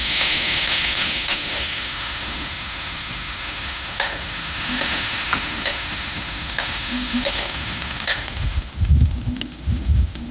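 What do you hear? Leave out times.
Slices of meat sizzling in a cast iron skillet over a small wood fire, with sharp clicks of metal chopsticks against the pan as they are turned.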